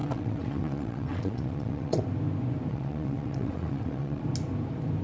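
Steady low background hum of room tone, with a few faint soft clicks.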